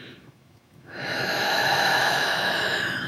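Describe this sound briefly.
Slow breathing close to the microphone, demonstrating diaphragmatic breathing: a short, quiet breath.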